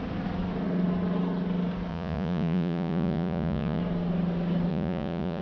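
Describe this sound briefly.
A small motor hums steadily over a wash of water and wind noise, its pitch sinking slightly across the stretch.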